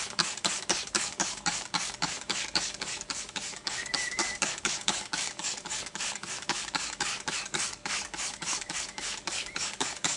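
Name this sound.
spray bottle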